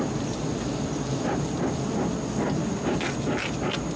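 Scattered short rustles and scrapes as a knife cuts into a wild honeycomb among dry reeds, over a faint steady high hiss.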